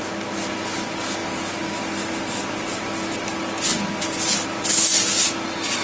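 Pencil scratching lightly on paper against a plastic ruler, with a plastic set square sliding over the paper about four to five seconds in. A faint steady hum lies underneath.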